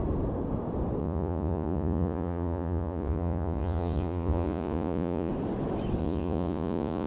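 Ocean surf washing onto a beach, with wind buffeting the microphone: a steady, deep rush of noise.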